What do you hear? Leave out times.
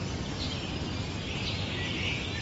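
Morning nature ambience: many small birds chirping and twittering throughout, faint, over a steady low background rumble.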